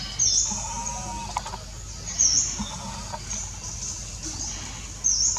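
Bird chirping: about four short, very high-pitched calls that dip and rise in pitch, a second or two apart, over faint forest background.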